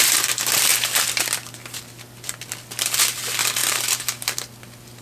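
Crinkling of a strip of thin clear plastic pouches holding diamond-painting resin drills as they are handled and flexed. It is densest in the first second and a half, then comes in shorter bursts.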